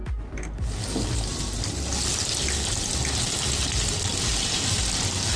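Breadcrumb-coated potato cheese balls sizzling as they deep fry in hot vegetable oil. The sizzle comes in about a second in, grows louder soon after, and cuts off suddenly near the end.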